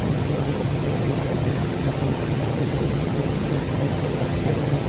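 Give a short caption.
Steady, loud drone of a ship's machinery with a constant low hum and an even hiss over it.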